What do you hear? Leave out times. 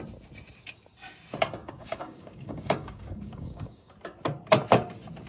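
Plastic parts at the front of a General Electric dryer knocking, clicking and rubbing as they are pressed by hand, while a replacement part refuses to seat properly. A few sharp knocks.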